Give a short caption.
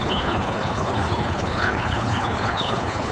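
Park ambience.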